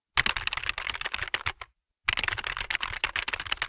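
Rapid computer-keyboard typing clicks in two runs of about a second and a half each, with a short pause between.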